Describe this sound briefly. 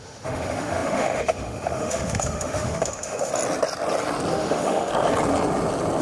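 Skateboard wheels rolling over rough street asphalt, heard close to the board as a steady grinding rumble with a few clicks.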